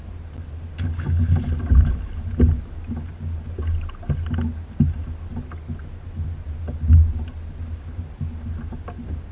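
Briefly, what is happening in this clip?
Choppy water lapping against a plastic fishing kayak, with a steady low rumble and scattered knocks and bumps from movement in the kayak.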